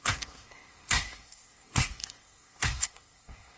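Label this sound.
hand tool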